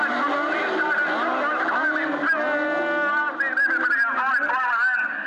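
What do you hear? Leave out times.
Several autograss race cars' engines revving and changing pitch as the pack races along a dirt track, the notes overlapping.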